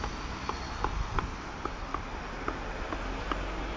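City street ambience: a steady low rumble with faint light ticks, a few each second.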